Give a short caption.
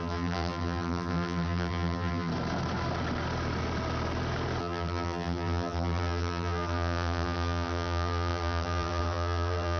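Farmall Super A tractor's four-cylinder gasoline engine running steadily.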